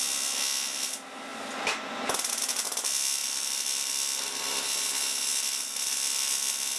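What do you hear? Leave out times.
TIG welding arc buzzing and hissing steadily while brazing with bronze filler rod.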